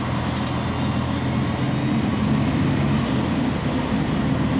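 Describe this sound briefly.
Interior of a 2013 MAN Lion's City G articulated CNG bus under way: the MAN E2876 gas engine and ZF automatic drivetrain run with a steady drone and road noise.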